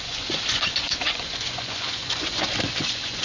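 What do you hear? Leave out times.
Young pet rat at a food dish on a plastic tray.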